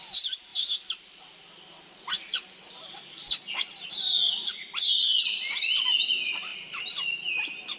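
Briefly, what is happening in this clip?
Birds chirping and twittering, many short high calls overlapping with no pause.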